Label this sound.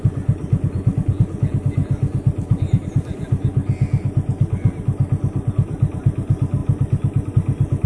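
motorcycle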